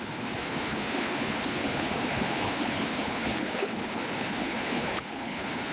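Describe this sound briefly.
Waterfall rushing.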